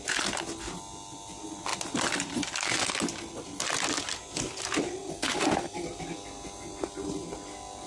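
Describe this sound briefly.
Handling noises at a printmaking worktable: scattered rustles and knocks of paper and tools being moved.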